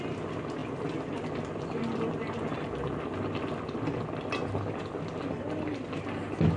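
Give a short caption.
Water pouring into a pot of simmering brown stew chicken, a steady pour over the bubbling of the pot.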